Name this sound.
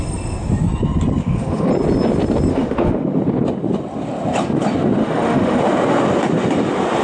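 train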